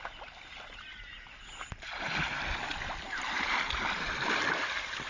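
Shallow water rushing and splashing as a triangular bamboo push net is shoved through flooded paddy water. The rush starts suddenly about one and a half seconds in and runs on steadily, louder than the faint water sounds before it.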